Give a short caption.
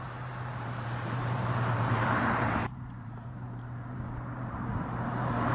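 Mazda CX-3 driving by, its engine hum and tyre noise growing louder as it approaches.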